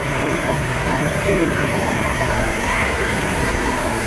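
Steady rushing noise of a commercial galley's ventilation and extraction hoods running, with a faint steady hum under it.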